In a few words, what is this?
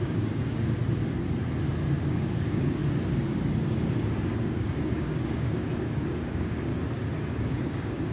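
truck engine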